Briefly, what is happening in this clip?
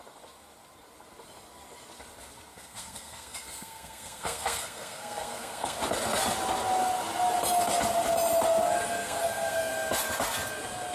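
Shinano Railway SR1-series electric train (liner set S102) passing at close range, growing louder as it nears, with sharp clicks of the wheels over rail joints and a whine that slowly falls in pitch as it goes by.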